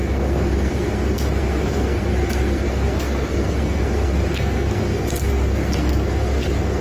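Eating by hand: a few soft, scattered clicks and crackles from fresh arugula leaves, rice and fried fish being picked up and chewed, over a steady low hum.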